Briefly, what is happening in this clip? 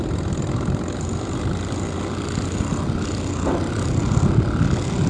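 Electric train noise in a rail yard: a steady rumble and hiss.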